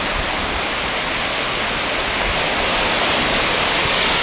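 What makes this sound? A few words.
ocean surf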